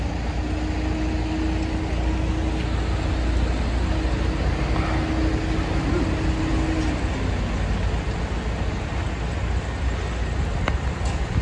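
A motor vehicle's engine runs with a steady low rumble. Over it, a held hum lasts about seven seconds and then fades.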